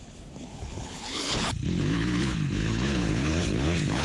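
KTM 250 SX-F's single-cylinder four-stroke engine, fitted with an FMF exhaust, revving up and down repeatedly as the dirt bike rides a rough trail. It grows louder as the bike approaches. The first second and a half is quieter before the engine comes in strongly.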